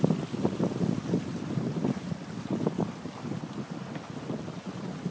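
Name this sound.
sailboat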